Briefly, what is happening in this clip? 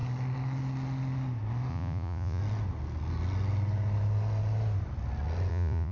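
Mega truck engine running under heavy throttle through a mud pit.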